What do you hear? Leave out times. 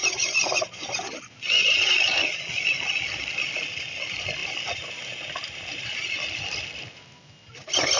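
MN99s 1/12 Defender RC crawler's 260-size brushed motor and gearbox whirring in stop-start bursts of throttle, with the tyres scraping over a log and dry leaves.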